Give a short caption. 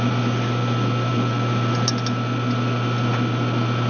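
Metal lathe turning a turbo compressor housing while a boring bar cuts its bore to fit a larger billet wheel.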